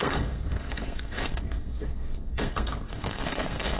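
Crinkly plastic Doritos chip bag rustling in irregular bursts as a hand rummages inside it, picking through for whole triangular chips.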